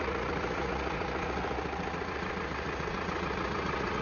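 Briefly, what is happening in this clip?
Zetor Forterra 150 HD tractor's four-cylinder diesel engine idling steadily, heard from the rear of the tractor.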